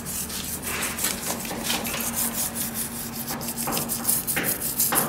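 A toothbrush scrubbing a rusty motorcycle chain and sprocket wet with petrol and dish soap, in quick rubbing strokes with a few louder swishes, loosening the rust.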